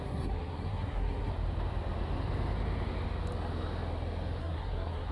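BMW F800GS's parallel-twin engine idling steadily while stopped, with street traffic in the background.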